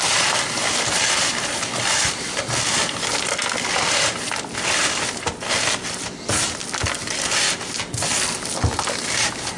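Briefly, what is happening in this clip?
Hands in rubber gloves kneading and squeezing raw ground meat mixed with breadcrumbs and vegetables in a bowl: continuous irregular squishing and crinkling of the mixture and gloves.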